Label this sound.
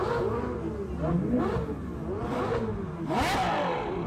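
car engine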